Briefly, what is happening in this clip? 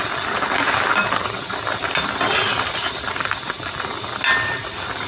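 Rice-cake soup at a rolling boil in a stainless steel pot, a steady bubbling hiss. A metal ladle stirs and clinks against the pot a few times.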